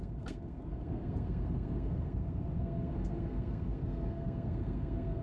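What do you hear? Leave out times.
Steady low rumble of a truck's cab while driving: engine and road noise.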